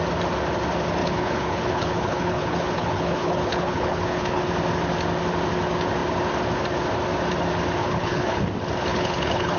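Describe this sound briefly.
English Electric Class 37 diesel locomotive, with its V12 engine, working under power as it approaches and passes hauling coaches: a loud, steady engine note.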